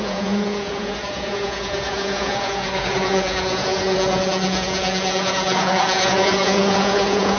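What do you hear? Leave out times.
Standard-gauge tinplate Burlington Zephyr toy train running on the layout, its electric motor giving a steady buzzing hum over the rumble of wheels on the metal track.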